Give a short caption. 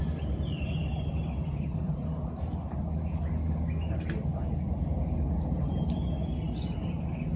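Outdoor ambience: a steady low hum, with a few faint bird chirps now and then.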